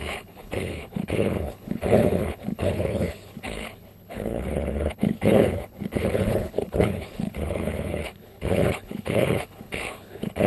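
A husky, alsatian and Alaskan malamute cross dog growling in repeated rough bursts while tugging on a furry toy. The growls stop about a second before the end.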